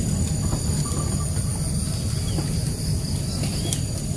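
Insects trilling steadily over a continuous low rumble.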